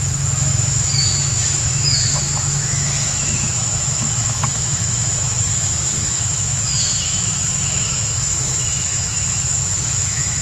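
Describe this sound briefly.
Forest ambience: a steady high-pitched insect drone, with a few short bird chirps and a steady low rumble underneath.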